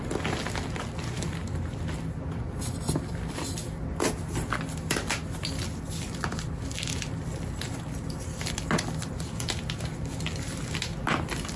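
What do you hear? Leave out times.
Hands crushing and crumbling powdery dyed-and-dried blocks in a plastic tub: soft crunching and crumbling, with a handful of sharp snaps as pieces break.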